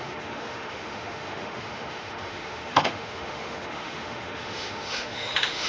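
Steady background hiss from an open microphone, with one sharp click about two and a half seconds in and a few short, soft scuffing noises near the end.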